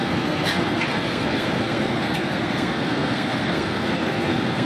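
Steady cabin roar inside a Boeing 767-336(ER) in flight, the engines and rushing airflow heard from a window seat behind the wing. The jet's engines are Rolls-Royce RB211-524H turbofans.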